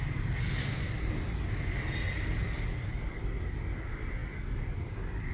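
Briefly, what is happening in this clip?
Steady low background rumble.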